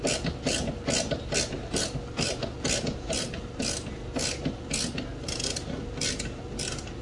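Hand screwdriver working a screw out of a window-frame shade bracket, clicking in a steady rhythm of about three clicks a second that grows a little fainter toward the end.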